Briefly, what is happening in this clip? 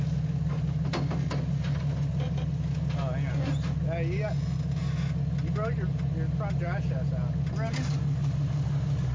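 Off-road crawler engines working on a steep dirt climb.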